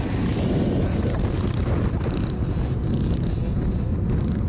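Steady loud rumble of motor vehicle engines with wind buffeting the microphone.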